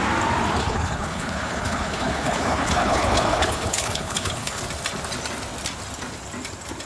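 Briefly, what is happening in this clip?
A motor vehicle passing by.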